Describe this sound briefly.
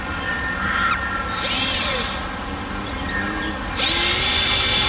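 Electric drill turning a homemade glider-winch drum, switched by a foot pedal.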